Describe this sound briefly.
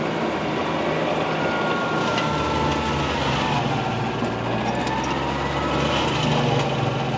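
A TYM T25 compact tractor's 25-horsepower diesel engine running hard to drive a Baumalight MP348 PTO forestry mulcher as it grinds through brush. The engine pitch sags and recovers as the mulcher takes the load, and sharp cracks of wood come through now and then.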